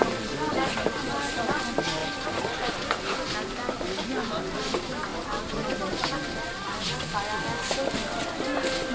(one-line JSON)
{"title": "beijing, kleidermarkt, indoor", "description": "beijing cityscape - one of several indoor clothing market - place maybe not located correctly -please inform me if so\nproject: social ambiences/ listen to the people - in & outdoor nearfield recordings", "latitude": "39.89", "longitude": "116.47", "altitude": "42", "timezone": "GMT+1"}